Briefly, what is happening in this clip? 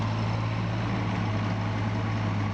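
Volvo EC15B mini excavator's diesel engine running steadily while the boom and arm are worked.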